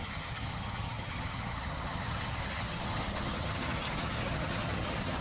Soundscapes > Urban
A bus passing the recorder in a roundabout. The sound of the bus engine and tires can be heard with sound of rain. Recorded on a Samsung Galaxy A54 5G. The recording was made during a windy and rainy afternoon in Tampere.